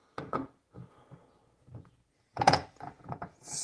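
Metal transmission parts handled on a wooden workbench: a few light clicks and knocks, with one louder thunk about two and a half seconds in.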